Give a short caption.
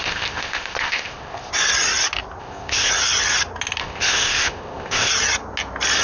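Aerosol can of Plasti Dip with a trigger spray handle, sprayed in a string of short hissing bursts with brief pauses between them.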